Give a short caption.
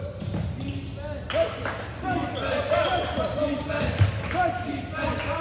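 Basketball game in a gymnasium: a ball bouncing on the hardwood court amid many people's voices, echoing in the large hall.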